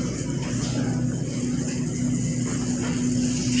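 Steady low hum of a big store's background noise, with a constant low tone running under it.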